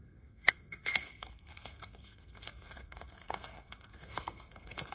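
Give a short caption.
Cardboard and paper packaging of an Apple Watch charging cable being handled and unwrapped.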